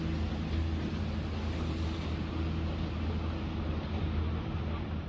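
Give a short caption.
An engine running steadily.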